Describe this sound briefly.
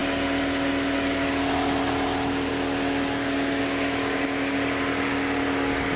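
Volvo XC90 electric radiator cooling fan running under PWM control: a steady motor hum with a rush of air.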